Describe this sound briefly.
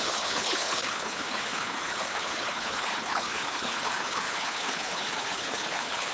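Water from a pondless waterfall splashing and rushing over boulders and stone channels: a steady hiss of falling water that steps louder and softer several times.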